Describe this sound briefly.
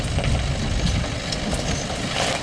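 A Nissan Patrol 4WD ute's engine running slowly and steadily, with a few scattered knocks.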